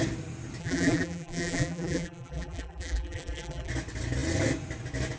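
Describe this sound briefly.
Nissan 240SX (S14) drift car's engine running at low speed with small throttle changes, the loudness rising and falling, as the car is driven slowly up a car-hauler trailer's ramps.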